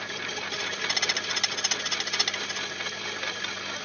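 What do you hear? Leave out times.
Metal lathe running with a boring bar cutting the inside of a rotavator hub turning in the chuck. A steady hum is overlaid by dense rapid clicking and rattling.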